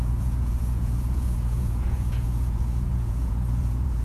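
Steady low hum of room background noise, with a faint tap about two seconds in.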